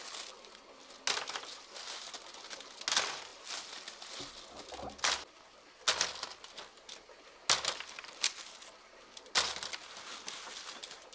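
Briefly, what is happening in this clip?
Dried ears of corn handled in and dropped into a woven basket.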